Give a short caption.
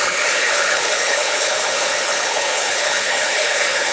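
Countertop blender running at a steady speed, puréeing a thick liquid mix of brined chili peppers, garlic and vinegar into hot sauce; an even whir with a constant hum.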